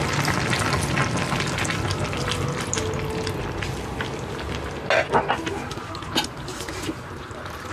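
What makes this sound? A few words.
cooking pot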